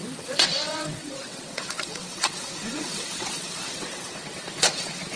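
Three sharp single pops about two seconds apart, the first the loudest: airsoft guns firing single shots.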